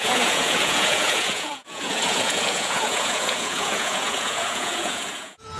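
Water pouring off a stone ledge and splashing onto rock: a steady rushing hiss, broken for an instant about one and a half seconds in.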